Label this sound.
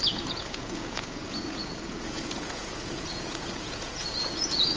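songbird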